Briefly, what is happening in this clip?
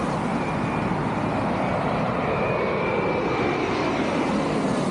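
A jet airliner passing low overhead on approach to land.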